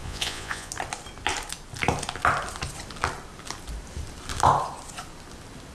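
Silicone spatula stirring thick cream cheese in a glass bowl: soft scraping and squishing with about five sharp clicks of the spatula on the glass, the loudest near the end.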